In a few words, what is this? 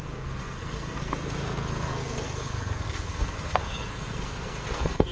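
car engine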